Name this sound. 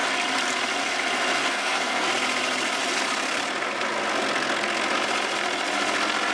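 stump grinder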